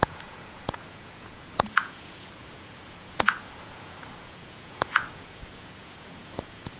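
Taps and handling on a smartphone: faint sharp ticks scattered throughout, and three louder short pops about a second and a half apart, each coming just after a sharp tick.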